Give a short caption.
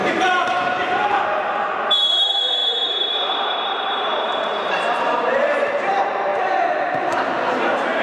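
Players' voices and thuds of a futsal ball on the sports-hall floor.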